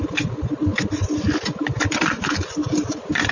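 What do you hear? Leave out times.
Slime being squished and poked by hand in a plastic cup, giving irregular small sticky pops and clicks.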